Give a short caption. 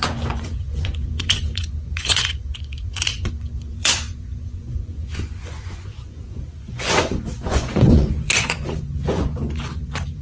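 Scattered sharp clicks and knocks from small objects being picked up and handled, a dozen or so.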